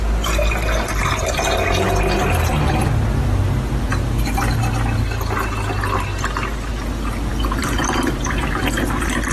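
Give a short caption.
Water poured from a plastic pitcher into a glass tumbler over a tea bag, a splashing stream filling the glass.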